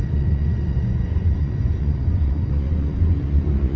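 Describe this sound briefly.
Steady low outdoor rumble.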